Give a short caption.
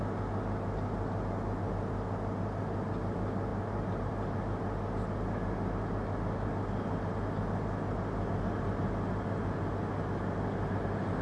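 Grand Central Class 180 diesel multiple unit running on its underfloor diesel engines as it approaches slowly: a steady low engine drone.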